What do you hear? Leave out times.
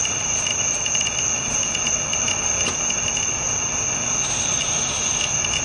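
Steady, high-pitched insect trilling, held in several constant tones over a low hiss.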